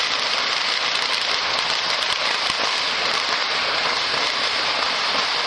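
Many distant fireworks going off at once, a dense, steady crackle like heavy rain with tiny pops all through it.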